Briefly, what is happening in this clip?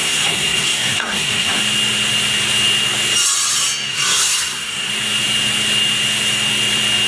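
Table saw running steadily with a constant hum and high whine, the blade cutting into a hardwood leg blank on several passes to cut tenon cheeks. Each pass adds a hissing rasp.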